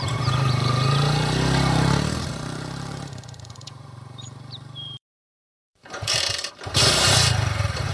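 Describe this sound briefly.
Motorcycle engine revving.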